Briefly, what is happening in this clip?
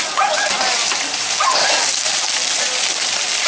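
Egg fried rice frying in a wok: a steady sizzle, with the metal ladle repeatedly scraping and clanking against the wok as the rice is stirred and tossed.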